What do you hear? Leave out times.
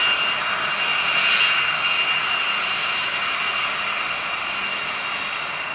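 Business jet's turbofan engines at taxi power.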